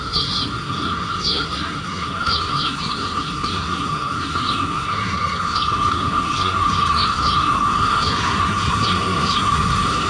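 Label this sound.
birds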